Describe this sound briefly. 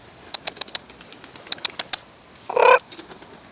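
Chickens flying off a chain-link fence, wings flapping.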